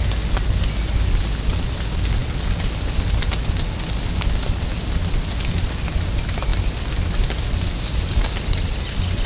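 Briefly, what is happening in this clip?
Light rain pattering: scattered small ticks of drops over a steady hiss, picked up by a trail camera's microphone.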